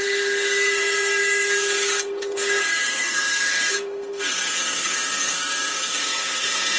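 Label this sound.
hair clippers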